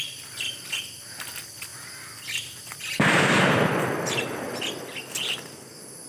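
A single sudden loud bang about two and a half seconds in, dying away over the next two seconds or so, with faint bird chirps before it.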